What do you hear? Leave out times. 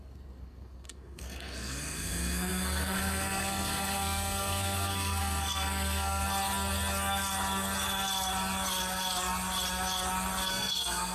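Handheld electric grass trimmer with a toothed disc blade.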